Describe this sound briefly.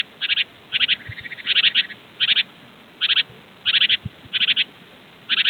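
An animal calling.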